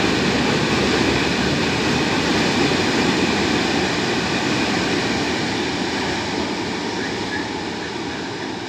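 Freight train of open-top wagons rolling past: a steady loud noise of wheels on rails. It grows a little quieter near the end, then cuts off suddenly.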